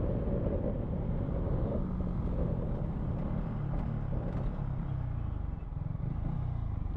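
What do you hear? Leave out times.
Yamaha MT15's single-cylinder engine running at high, steady revs at speed, with heavy wind noise on the microphone.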